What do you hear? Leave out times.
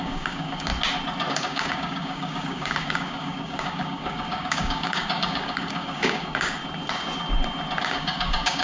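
Wood burning in a wood stove, crackling and popping with irregular sharp snaps over a low steady hum.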